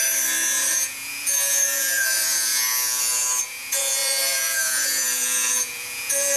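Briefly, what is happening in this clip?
Dremel rotary tool with a sanding drum, run at about half speed, sharpening the edge of a hardened steel lawnmower blade. Its whine rises as the motor spins up.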